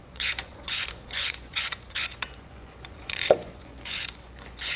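Ratcheting screwdriver with a 6 mm hex bit backing out a bolt on the pump head of a Kranzle pressure washer: short bursts of ratchet clicking, about two a second, with a pause of a little over a second just past the middle.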